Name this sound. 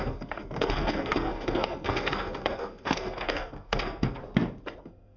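falling books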